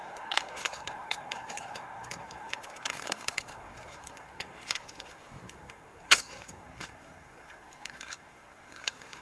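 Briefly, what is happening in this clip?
A collectible model toy car cracking and snapping under a leather rigger work boot, with grit crunching underfoot: a string of sharp irregular cracks.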